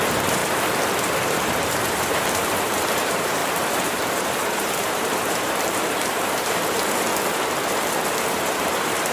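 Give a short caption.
Steady rain falling on foliage and ground, an even, continuous patter.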